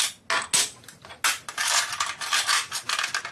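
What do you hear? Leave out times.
Hard plastic and metal handling clicks and scraping as the barrel is swapped on a modified Nerf Longshot, with a threaded aluminium blaster barrel in hand. The clicking is irregular, with a few sharper knocks.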